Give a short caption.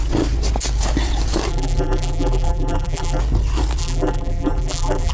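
Close-up crunching and chewing of crumbly freezer frost chunks, a dense run of sharp crackles.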